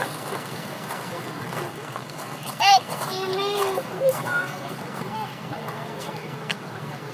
Lithuania - Playground near the Lagoon
Recordist: Liviu Ispas
Description: Near the lagoon besides a kids playground. Children playing, people taking, water sounds, birds and bikes passing by. Recorded with ZOOM H2N Handy Recorder.